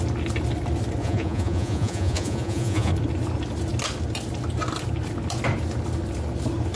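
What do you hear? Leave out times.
A utensil scraping and clinking against a metal can of refried beans, working the thick beans out.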